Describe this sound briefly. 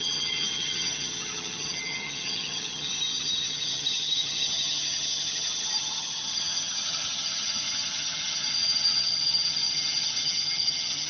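Sakai R2S road roller engine running steadily as the roller travels over a sand road, with steady high-pitched tones above the engine note.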